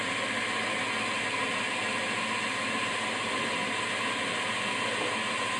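A machine running steadily: an even whirring hiss with no breaks or knocks.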